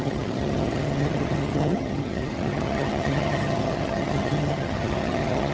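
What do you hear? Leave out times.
Diesel-hauled narrow-gauge ore train running past: a steady rolling noise with a faint held engine tone and a few short knocks.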